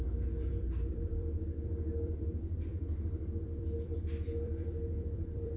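Caterpillar tandem asphalt roller running, a steady low rumble with a constant hum over it. A couple of faint clicks sound over it.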